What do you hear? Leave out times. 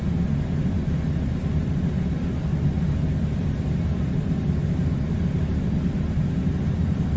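Air conditioner running with a steady low rumble and hum that does not change.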